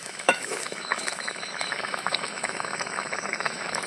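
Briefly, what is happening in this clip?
Fish and rosella-leaf curry bubbling in a black iron pan while a metal spatula stirs it.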